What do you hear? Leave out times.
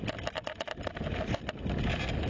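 Downhill mountain bike rolling fast over a loose gravel trail, heard through a seatpost-mounted action camera: a loud, continuous rumble and rattle of the knobby rear tyre and bike, with wind on the microphone.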